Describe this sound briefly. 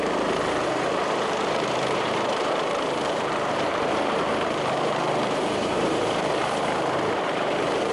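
Airbus H145 air-rescue helicopter with a five-blade main rotor and twin turboshaft engines flying slowly and hovering low overhead: steady, loud rotor and turbine noise.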